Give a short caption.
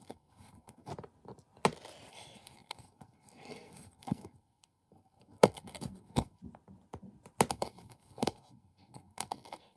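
Packing tape and cardboard of a shipping box being picked at and pulled open by hand.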